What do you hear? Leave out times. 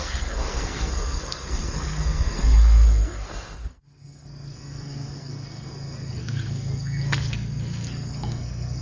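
Water sloshing and splashing at the edge of a river as a rope stringer of fish is drawn out of it, with several short splashes.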